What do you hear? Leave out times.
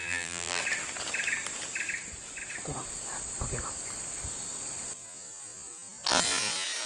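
Forest insects droning steadily.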